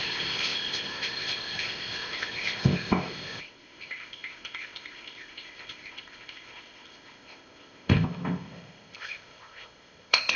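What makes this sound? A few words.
sink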